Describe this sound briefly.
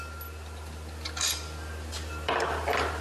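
Metal clinks and clanks as the brake caliper and its loose hardware are handled on the steering knuckle. There are a few light clicks.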